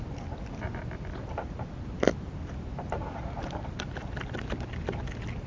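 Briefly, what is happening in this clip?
Small clicks, scrapes and rustles of hands and gear working a swallowed fishing hook out of a fish's mouth.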